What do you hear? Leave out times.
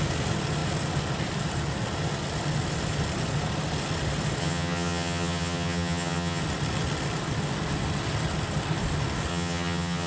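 Yanmar YH6115 rice combine harvester's diesel engine and threshing gear running steadily under load as it cuts rice.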